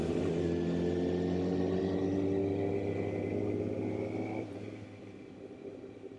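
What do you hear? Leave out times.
Kawasaki Ninja ZX-6R inline-four engine pulling through the gears.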